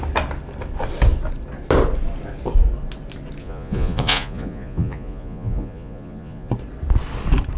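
Eating sounds: chewing and biting into Hot Cheetos-coated fried mozzarella sticks, with scattered small crunches and clicks and a sharp knock about two seconds in.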